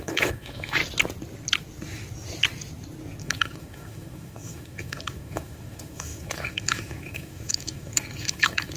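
A small child chewing a mouthful of food, faint and irregular wet mouth clicks and smacks, with a few sharper smacks among them.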